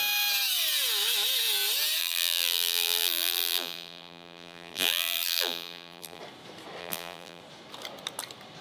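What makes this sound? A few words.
air grinder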